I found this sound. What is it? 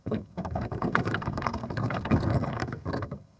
Water and bubbles pressuring through tube
Water being pushed back and forth through a tube interacting with air bubbles to make weird sounds.
For the geeks:
pipe, gurgle, drain, bubbling, thick, stream, water, blood, bubbles, flow, fluid, liquid, tube, gargling, pressure, air